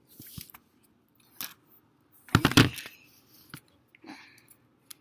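Handling noise from the recording device being picked up and repositioned: scattered rubbing and scraping, with a cluster of sharp knocks about halfway through as it is set down.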